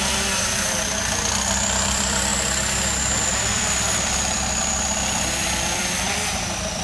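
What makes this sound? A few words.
engine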